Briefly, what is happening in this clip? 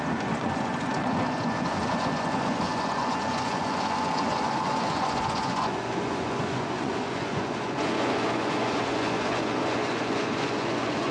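A Riecam RBM 230 sugar beet harvester at work: its 9.5-litre air-cooled six-cylinder Deutz engine running steadily under the rattle and clatter of its lifting, cleaning and elevating gear.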